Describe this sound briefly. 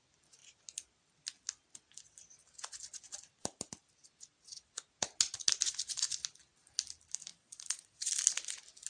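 A lollipop's plastic wrapper crinkling and crackling as fingers pick at it and peel it off.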